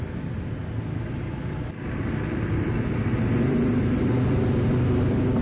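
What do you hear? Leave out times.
A coach bus's diesel engine running through its modified 'jet darat' exhaust, a steady deep drone.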